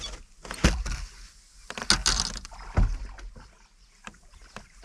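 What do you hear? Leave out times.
Water splashing and knocks against a bass boat's hull and deck as an angler leans over the side to land a hooked bass by hand.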